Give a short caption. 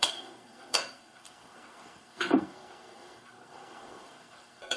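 Dishes and serving utensils clinking and knocking while food is plated.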